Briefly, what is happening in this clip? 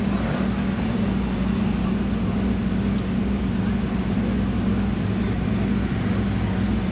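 Several stock V8 dirt-track race car engines running at a steady low caution pace, a continuous low drone with no revving.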